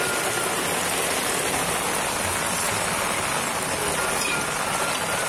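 Heavy rain falling steadily on concrete and tin surfaces, a constant even hiss.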